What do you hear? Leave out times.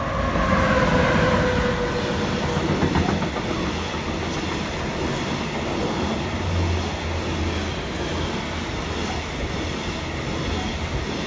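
A train passing close by on the rails: a long, steady rumble of wheels running over the track.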